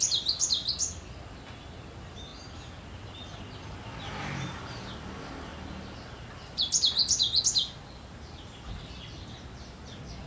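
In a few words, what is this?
tit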